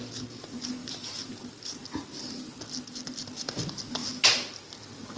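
Wet hands squeezing and patting soft mashed potato and egg mixture into a kabab patty: soft irregular squelches and small clicks, with one louder, sharper sound about four and a half seconds in.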